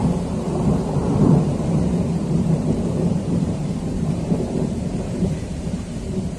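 Distant rolling thunder: a low rumble that swells to its loudest about one and a half seconds in, then slowly dies away.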